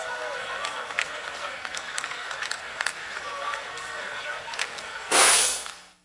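Basketball arena crowd after the final whistle: a steady din of many voices with scattered claps and calls. Near the end a short, loud burst of noise, then the sound cuts out almost completely.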